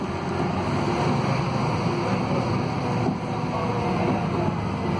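Scania K280UB city bus heard from inside the passenger cabin while driving: a steady hum from its DC09 280 hp engine and ZF Ecolife automatic gearbox mixed with road noise. A single sharp knock about three seconds in.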